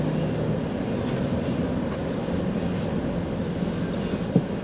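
Steady low rumble of a car's engine and tyres heard from inside the cabin while driving slowly over snowy pavement, with one short click near the end.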